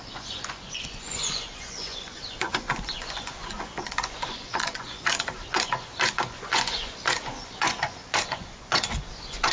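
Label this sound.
ratchet wrench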